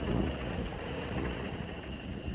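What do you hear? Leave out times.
Mountain bike riding fast down a dirt trail: tyres rumbling over the packed dirt, with scattered clicks and knocks as the bike rattles over bumps.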